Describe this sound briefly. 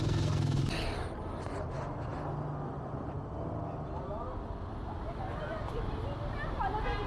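City street ambience: road traffic running steadily, with passers-by talking.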